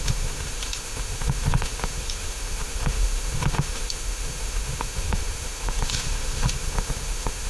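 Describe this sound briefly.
Irregular clicks and knocks of via ferrata gear: metal carabiners and a gloved hand on the steel safety cable and rock, over a steady low rumble.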